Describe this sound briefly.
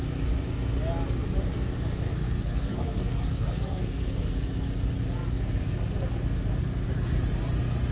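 A steady low engine-like hum runs throughout, with the voices of people talking in the background.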